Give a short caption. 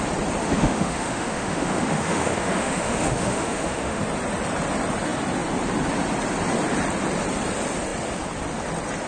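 Sea waves washing against and over the edge of a concrete sea wall, breaking into foam.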